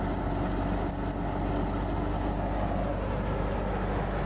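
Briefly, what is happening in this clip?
Tractor-driven wheat thresher running while threshing, a loud steady mechanical din with an engine hum.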